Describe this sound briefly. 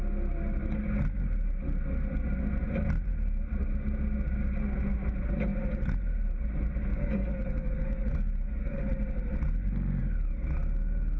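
Vehicle engines running on the move along a road.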